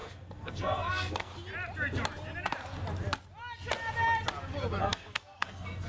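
Axes chopping into upright standing blocks of wood: a quick, uneven series of sharp strikes, about two a second, as more than one chopper works at once.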